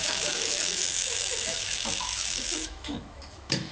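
Electric toothbrush buzzing and rattling against teeth, stopping abruptly about three-quarters of the way through, followed by a single sharp knock.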